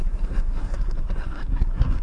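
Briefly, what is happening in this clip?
A car driving at highway speed, heard from inside the cabin: a loud, steady low rumble of tyres on the road and the engine, with some wind noise.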